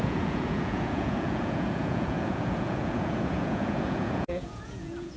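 Steady rumbling outdoor noise of wind and surf at a beach, cutting off suddenly about four seconds in.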